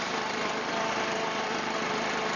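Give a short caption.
Small petrol mower-type engine on a homemade tracked vehicle, running steadily under load as the machine drives over rough ground.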